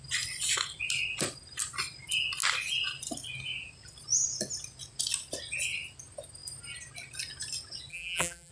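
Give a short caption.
Machete blade chopping and scraping into soil and roots around a shrub's root ball as the tree is cut out of the ground.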